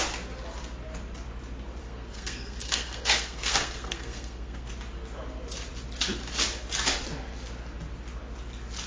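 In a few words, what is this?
trading cards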